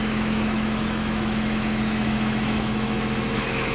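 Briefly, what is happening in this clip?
A 1994 5,000-gallon jet fuel truck's engine and fuel pump running steadily while jet fuel is pumped out through the delivery hose and meter.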